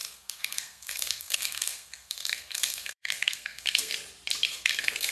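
Yellow mustard seeds crackling and popping in hot oil in a steel kadhai, an irregular patter of small pops as they temper, with a metal spatula scraping the pan now and then. The sound breaks off for an instant about three seconds in.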